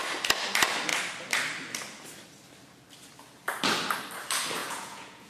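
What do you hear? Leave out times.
Table tennis ball bouncing.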